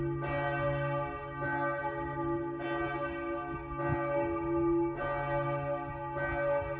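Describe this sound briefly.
The church bells of the Brugg Reformed church ringing a continuous peal: a quick, unbroken run of overlapping strokes. Each stroke rings on with a deep hum that swells and fades beneath the strikes.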